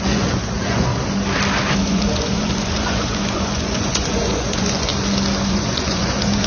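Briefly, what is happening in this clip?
Meat sizzling on a tabletop charcoal grill's wire mesh, with frequent small pops and crackles as fat drips onto the hot coals. A steady low hum runs underneath.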